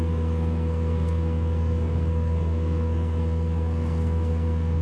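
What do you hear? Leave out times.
Bobcat skid steer's diesel engine running at a steady speed, heard from inside its cab: a loud, unchanging low hum with a steady whine above it.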